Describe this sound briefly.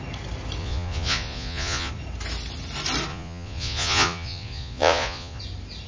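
Steel trowel pressing and scraping cement mortar onto a plastered wall edge: a few separate, irregular scrapes and pats.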